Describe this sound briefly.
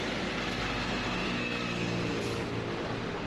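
City street traffic noise.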